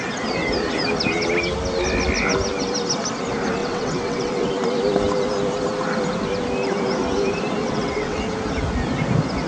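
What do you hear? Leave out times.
Insects buzzing steadily around flowering plants.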